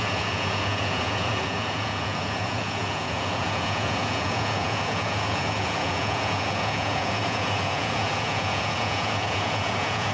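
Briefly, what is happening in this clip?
Cessna 208 Caravan floatplane's Pratt & Whitney Canada PT6A turboprop running steadily at low power while taxiing, a steady high turbine whine over the propeller's rush.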